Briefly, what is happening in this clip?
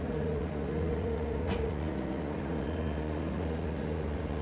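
Mustang skid-steer loader's engine running steadily, with a higher whining tone that comes and goes.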